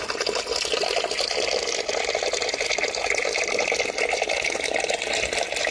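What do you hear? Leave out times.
A thin stream of water trickling and splashing where it spills out between stone blocks onto the ground and into a shallow channel: a steady, even splashing hiss.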